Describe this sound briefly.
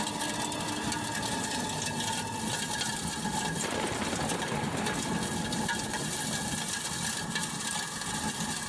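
Strong tornado wind buffeting a camcorder microphone: a loud, dense rush of noise full of crackles and knocks, with a steady high whine underneath.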